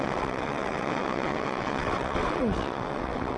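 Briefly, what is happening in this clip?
Mountain stream rushing over boulders: a steady, loud rush of water.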